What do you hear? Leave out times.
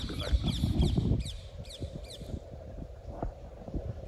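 Birds calling.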